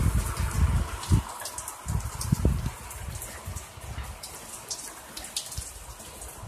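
Rain falling steadily on a wet street and nearby surfaces, with many sharp ticks of drops landing close by. A low rumble sits under it for the first second and a half or so, then fades.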